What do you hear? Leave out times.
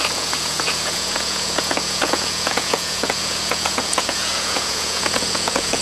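Rain dripping and pattering irregularly on a camping tarp, over a steady high insect drone from the surrounding forest.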